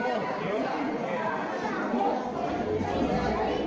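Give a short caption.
Several people talking at once, overlapping chatter in a large hall.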